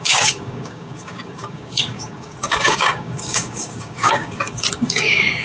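Low-tack purple masking tape being handled, torn off and pressed onto paper: a scatter of small, quiet clicks and crinkles, with a short rasping rub near the end as the tape is smoothed down.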